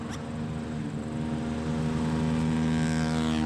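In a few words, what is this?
vehicle engine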